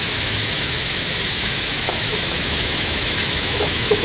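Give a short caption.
Steady sizzling hiss of zucchini frying in an aluminium pot.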